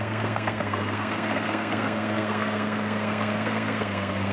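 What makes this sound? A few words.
bulldozer engine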